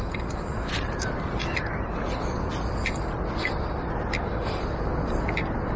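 Scattered short bird calls over a steady low background rush.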